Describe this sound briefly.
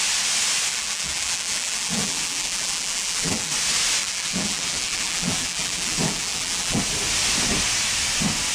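Steam-hauled heritage passenger train on the move, heard from an open carriage window: a steady rushing hiss.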